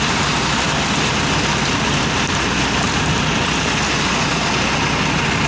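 Steady rushing noise of shallow, muddy sea water washing at the shore.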